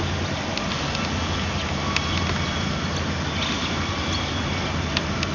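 Steady low hum and rumble of outdoor background noise, with a few faint sharp ticks now and then.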